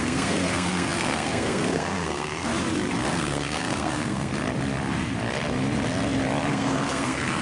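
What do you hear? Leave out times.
Motocross bikes racing on the track, their engines revving hard, the pitch rising and falling again and again with the throttle.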